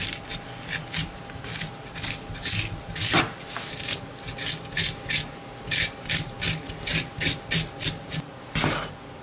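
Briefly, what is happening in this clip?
A kitchen knife cuts cucumbers on a cutting board with scattered knocks and clicks.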